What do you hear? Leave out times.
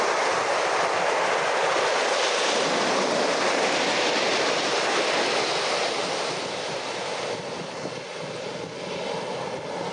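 Ocean waves breaking in a heavy shorebreak.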